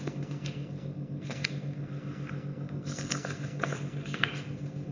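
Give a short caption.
Paperback picture book being handled and its pages flipped: scattered paper rustles, taps and scrapes.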